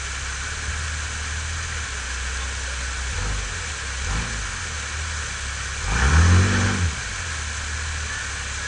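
Off-road Jeep engine running low and steady as it works at climbing a rock waterfall ledge. There are short blips of throttle about three and four seconds in, and a bigger rev about six seconds in that rises and falls. The rushing water of the falls runs steadily behind it.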